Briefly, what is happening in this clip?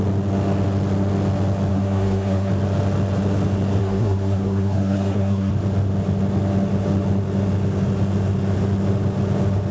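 Ski plane's propeller engine droning steadily, its pitch unchanging, with a thin high whine above the drone.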